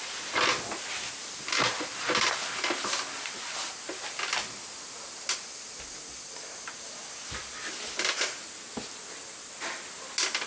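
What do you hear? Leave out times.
Herman Miller Aeron chair's tilt mechanism creaking as the sitter leans back and forth.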